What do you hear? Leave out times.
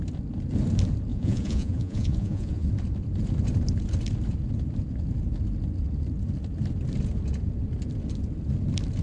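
A car driving with steady low engine and tyre noise on smooth pavement.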